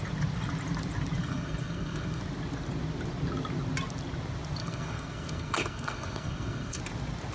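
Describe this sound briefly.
Water poured from a steel bottle into a small metal kettle.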